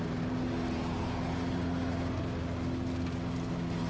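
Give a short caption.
Cub Cadet Ultima ZTX zero-turn mower's engine running steadily while mowing, with a steady hum.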